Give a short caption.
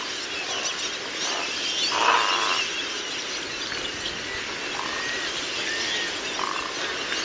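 Wild birds calling over a steady wetland background, with many short scattered calls.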